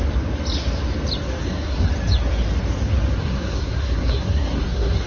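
About half a dozen short, high chirps, each falling in pitch, at irregular intervals of roughly a second, over a steady low rumble.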